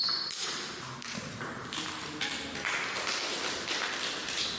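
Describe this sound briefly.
Table tennis rally: the celluloid ball clicks off the bats and bounces on the table, a run of sharp, irregularly spaced ticks in a reverberant hall.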